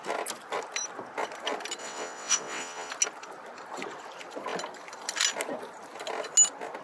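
A small boat anchor and its chain clinking as the anchor line is hauled up by hand, with a few sharp metallic clinks, the loudest near the end. Waves lap against the small boat's hull throughout.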